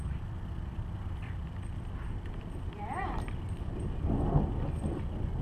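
Steady low rumble of wind on the microphone in a thunderstorm. About two and a half seconds in, a short pitched call rises and then falls.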